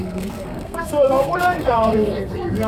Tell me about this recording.
… a few minutes from a long speech by a local pastor…